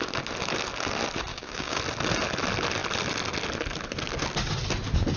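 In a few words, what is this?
plastic bag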